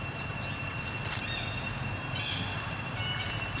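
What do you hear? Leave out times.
Outdoor ambience: a steady low rumble under a steady high-pitched whine.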